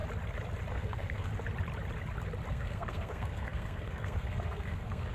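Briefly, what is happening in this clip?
A steady rushing noise with a fine crackle.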